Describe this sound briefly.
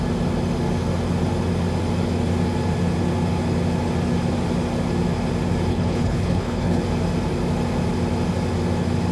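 Towboat diesel engines running steadily at idle: a loud, even low hum with several steady tones and no change throughout.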